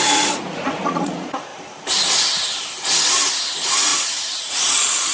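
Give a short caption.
A handheld power tool running with a hissing, whirring noise, dropping away briefly and starting up again several times.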